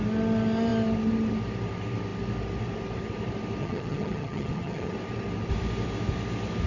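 Steady background hum with a thin, constant high whine, and a short hummed 'mm' from a woman's voice lasting about a second, just after the start.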